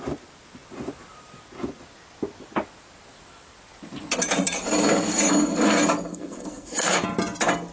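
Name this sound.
meat grinder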